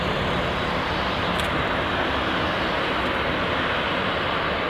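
Jet engines of a Boeing 787-8 airliner, Rolls-Royce Trent 1000 turbofans, running at low thrust as the aircraft rolls on the ground: a steady, even rushing noise with no rise or fall.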